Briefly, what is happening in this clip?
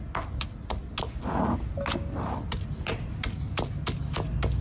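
Stone pestle pounding ginger, garlic and chili in a granite mortar.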